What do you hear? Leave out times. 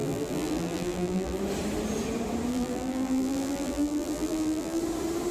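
81-717-type metro train accelerating away from the platform, its traction motors whining and rising steadily in pitch.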